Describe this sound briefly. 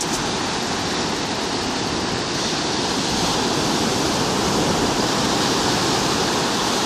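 Ocean surf breaking and washing up the beach, a steady rushing noise.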